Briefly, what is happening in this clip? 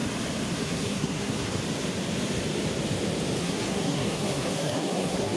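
Pacific Ocean surf breaking and washing up a sandy beach: a steady, continuous rush of waves.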